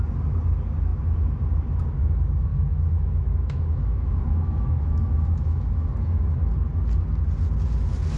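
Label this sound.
machine hum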